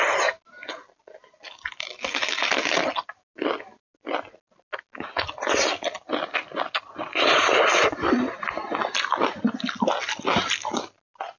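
Close-miked mouth sounds of chewing a handful of rice and smoked pork, with bites and clicks coming in irregular bursts. Over the last few seconds they thin to scattered clicks.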